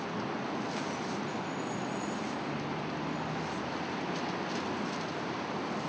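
A steady, unbroken background noise of street traffic, with no distinct events.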